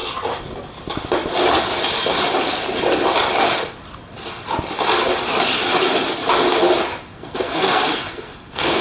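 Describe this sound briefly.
Three upturned cups being slid and shuffled across a wooden floor.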